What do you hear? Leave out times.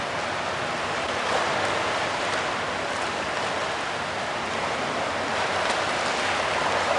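Fountain water splashing with a steady rush, with a few brief sharper splashes standing out.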